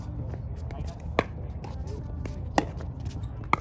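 Pickleball paddles striking a hard plastic ball in a rally: three sharp pops about a second and a half apart, with fainter taps between them.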